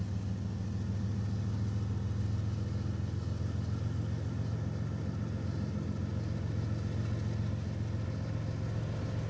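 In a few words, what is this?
train horn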